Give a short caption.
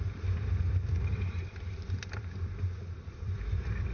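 Jeep Cherokee XJ crawling slowly off-road, heard from beneath the vehicle: a steady low engine and drivetrain rumble with scattered knocks and scrapes as the suspension works and the underside meets brush.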